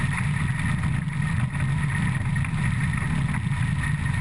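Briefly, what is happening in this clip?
Steady running noise of the Škoda-built ČSD 475.179 steam locomotive's driving wheels, side rods and rails at about 100 km/h, heard up close beside the driving wheels. It is loud and unbroken throughout.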